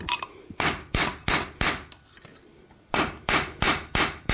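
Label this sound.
hammer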